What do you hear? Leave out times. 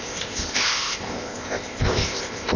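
Automatic plastic-bottle blow moulding machine running through its cycles.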